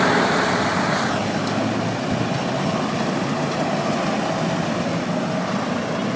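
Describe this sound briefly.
Iveco heavy truck's diesel engine running steadily at low revs as the truck creeps through a manoeuvre.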